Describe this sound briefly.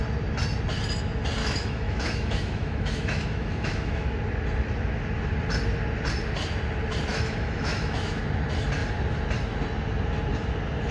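Train rolling past on the tracks: a steady rumble of wheels on rails with a run of sharp clicks over rail joints and points, over a steady low hum.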